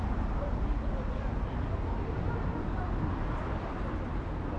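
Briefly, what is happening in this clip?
Busy pedestrian street ambience: a steady wash of passers-by talking and moving about, over a low rumble of wind on the microphone.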